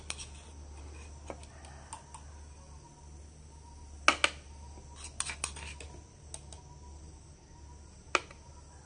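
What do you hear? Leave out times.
A metal spoon scraping and clinking against a stone mortar and a china plate as pounded lemongrass-and-galangal paste is scooped out. The clinks and taps are scattered and come in small clusters.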